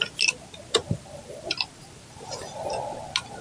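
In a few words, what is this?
clutch plates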